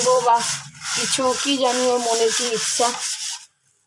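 Hard scrubbing on a stained kitchen basin, giving a rasping, stroke-by-stroke rub with squeaky, wavering tones over it. It stops abruptly about three and a half seconds in.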